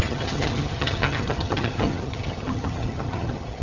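A room full of people getting to their feet: rustling, shuffling and the clatter of chairs and seats, with low thumps about one and a half seconds in and again about three seconds in.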